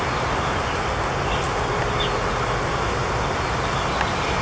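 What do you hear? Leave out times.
Steady outdoor ambience: an even low rumble with a few faint, soft ticks.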